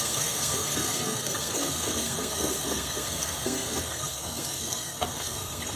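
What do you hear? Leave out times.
Sliced onions sizzling in hot oil in a clay handi, a steady hiss, with a wooden spoon scraping as it stirs them.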